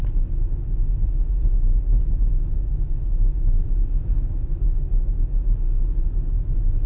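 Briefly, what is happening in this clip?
Steady low rumble of a moving car heard from inside the cabin, engine and tyre noise picked up by a windshield dashcam, with a few faint ticks scattered through it.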